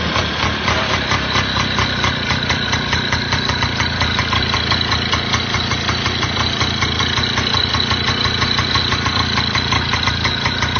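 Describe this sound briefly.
1957 Tohatsu 98cc motorcycle's two-stroke engine running with a steady, fast pulse.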